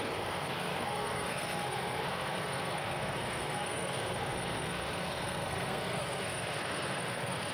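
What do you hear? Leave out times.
Steady mechanical noise of heavy equipment running, with a thin high steady tone throughout.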